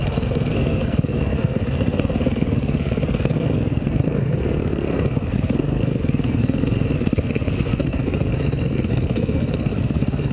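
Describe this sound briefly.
KTM dirt bike engine running hard along a forest trail, the throttle rising and falling constantly as the rider works through the terrain, heard on board the bike.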